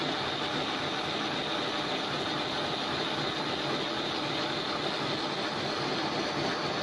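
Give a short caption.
Wire scrubber-making machine running steadily, feeding thin wire from a spool and winding it in its rotating head: an even, dense mechanical whirr with a faint high whine and a low hum.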